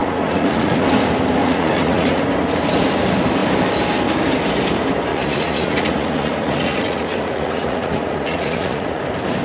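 A pair of CSX diesel locomotives rolling past close by: engines running and steel wheels on the rails, easing off slowly as they move away.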